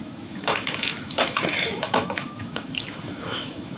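Close-up chewing of a crunchy snack: a series of sharp, irregular crunches.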